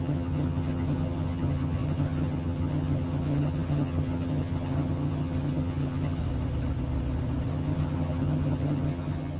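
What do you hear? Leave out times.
Chevrolet Vega drag car's engine running steadily at low speed, heard from inside the stripped cabin.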